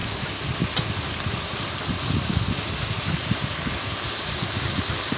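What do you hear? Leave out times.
Chopped onions and curry leaves sizzling in hot oil in a steel kadai, with a perforated steel skimmer stirring and scraping against the pan, a few light taps now and then. The onions are sautéing toward golden brown.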